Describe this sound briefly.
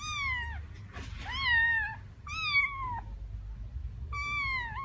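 A young kitten mewing over and over.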